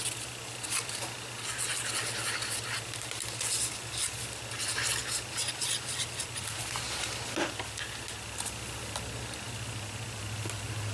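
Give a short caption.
Soft rubbing and rustling of paper strips being handled and laid onto a cardboard box.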